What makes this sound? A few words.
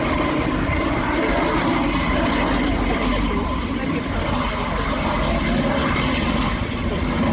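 helicopter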